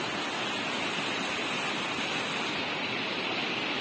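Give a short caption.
A muddy mountain river in flood rushing over a wide stony bed: a steady, loud rush of water.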